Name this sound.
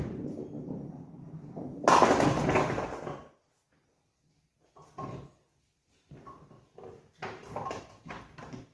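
bowling pins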